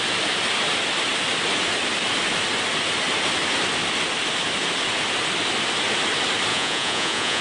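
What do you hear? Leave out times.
Tamaraw Falls in spate after heavy rains, muddy water pouring over rock and boulders in a loud, steady rush.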